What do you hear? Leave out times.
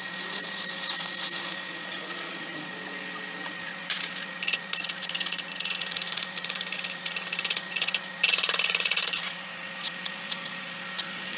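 Stick (arc) welding of rusty flat steel bars with CHEM-WELD 7100 electrodes for rusty, dirty steel.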